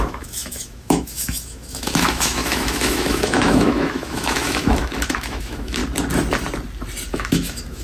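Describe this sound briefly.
Bare hands crushing and crumbling reformed teal gym chalk blocks in a bowl of loose chalk powder: dry, irregular crunching and squeezing of the powder, broken by sharp cracks as pieces of block snap apart.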